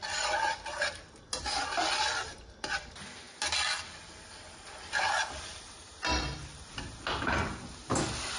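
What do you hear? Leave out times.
Cooked spaghetti being stirred and tossed with a utensil in an aluminium frying pan with a little cooking liquid: repeated short bursts of wet scraping and clinking against the pan.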